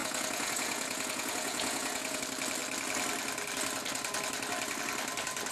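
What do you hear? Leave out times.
Wood-fired Stirling engine running steadily at about 350 rpm: a fast, even mechanical clatter with a few sharper clicks.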